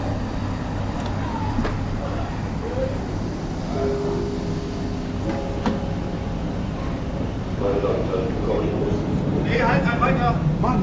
Rosenheim, railway station
recorded outside, trains, repairing works etc. june 6, 2008. - project: "hasenbrot - a private sound diary"